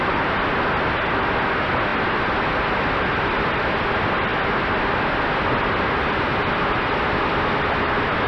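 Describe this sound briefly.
Steady rush of wind and propeller noise picked up by the onboard camera of an FPV model plane in flight, with a faint steady motor hum underneath.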